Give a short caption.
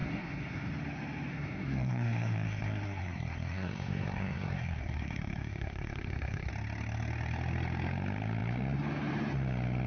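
Diesel engines of a Mahindra tractor and a backhoe loader idling steadily.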